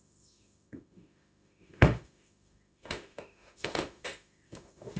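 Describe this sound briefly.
Irregular clicks and knocks of a multimeter and its test leads being handled and set down on a wooden workbench.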